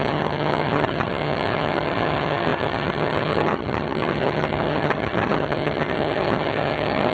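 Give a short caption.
Hyosung GT250R motorcycle's V-twin engine running steadily under a constant rush of noise, its pitch drifting up and down a little now and then.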